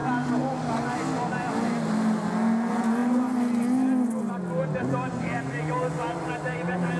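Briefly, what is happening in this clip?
Several folkrace cars racing, their engines revving hard, pitch climbing and falling again and again as they accelerate and shift gears.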